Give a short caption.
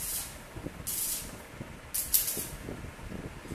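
Stick arc welding on a steel bed-frame tube: the electrode's arc crackles and sizzles.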